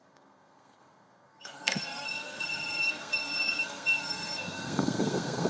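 BGA rework station starting up after its heating cycle: a motor spins up with a steady whine, and the machine beeps in a broken high tone for about two seconds. Near the end a rushing of air grows louder as the vacuum pick-up lifts the chip off the board.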